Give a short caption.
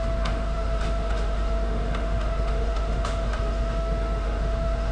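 Steady electrical hum with a thin constant whine in the background of the recording, broken by a few faint clicks.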